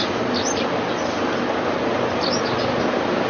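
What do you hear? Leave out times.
Rustling and crackling of a white adhesive strip being peeled and pressed along a wooden window frame, broken by several sharp snaps. Short high chirps repeat in the background.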